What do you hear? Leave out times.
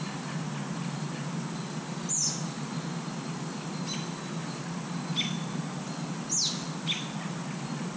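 Scattered short, high bird chirps, each sweeping quickly downward, about a dozen in all, over a steady low hum.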